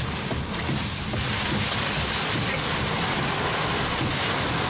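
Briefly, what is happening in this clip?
Heavy wind-driven rain pounding on a car's roof and windshield, heard from inside the car as a loud, steady rush with frequent small knocks.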